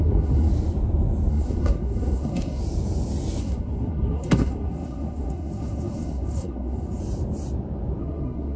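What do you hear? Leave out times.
Low rumble of a car's engine and tyres heard from inside the cabin, growing quieter.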